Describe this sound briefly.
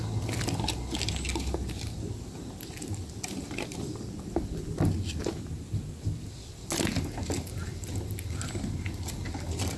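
Chipmunk eating a strawberry: small clicking bites and chewing on the juicy fruit.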